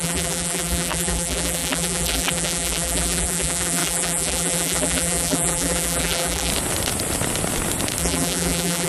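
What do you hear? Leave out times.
Wood campfire of upright split logs crackling, with irregular sharp pops over a soft steady hiss of flame. Behind it, a steady high-pitched chirring of grasshoppers runs throughout.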